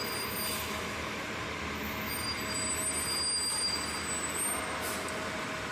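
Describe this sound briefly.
Transit bus engine running with a steady low rumble and a faint steady whine, inside an enclosed concrete bus terminal.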